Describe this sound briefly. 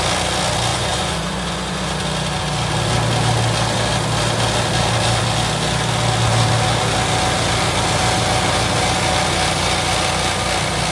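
Rayco RG1635 tracked stump grinder running steadily, its cutter wheel grinding out a silver birch stump.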